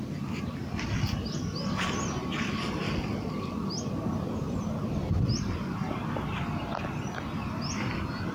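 Outdoor background with scattered short bird chirps. About halfway through there is a low thump, and a sharp click follows a couple of seconds later.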